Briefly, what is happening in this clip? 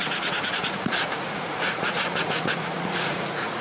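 Pencil scratching on textured paper: short drawn lines.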